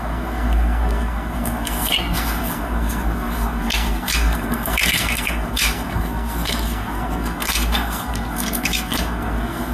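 Hard plastic clicks and taps as fingers handle the LEGO Super Mario interactive figure, scattered and irregular, loudest about four and a half to five and a half seconds in, over a low steady hum.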